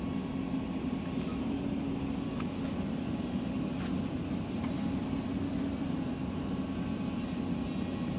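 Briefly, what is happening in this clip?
A Hyundai Robex hydraulic excavator's diesel engine runs steadily close by.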